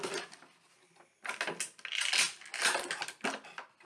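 Clear plastic packaging tray crinkling and crackling as it is pulled out of an action figure box, in several rustling bursts from about one and a half seconds in.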